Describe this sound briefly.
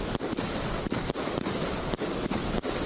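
A Luypaers Arabian Leopard 100-shot compound firework cake firing.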